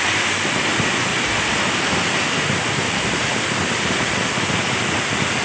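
Electric 5 kg breaker (0810-type demolition hammer) switched on and running without a chisel: a loud, steady, dense rattling hiss.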